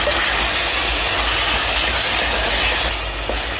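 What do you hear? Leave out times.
Marinated mutton sizzling in hot ghee in an aluminium pot on high flame, being stirred and seared (bhuna) with a spatula that scrapes and taps the pot.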